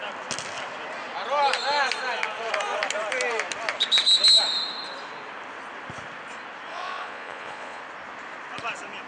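Footballers shouting during play, with a few sharp knocks of the ball, then a referee's pea whistle blown in one short trilling blast about four seconds in, stopping play. After that there is only a steady outdoor background and a brief call.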